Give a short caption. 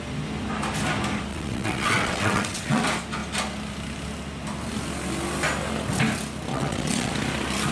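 Heavy demolition machinery's engine running steadily, with repeated sharp cracks and crashes of the building being broken apart.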